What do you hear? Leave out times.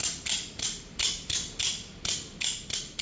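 Böker Kalashnikov out-the-front automatic knife being cycled.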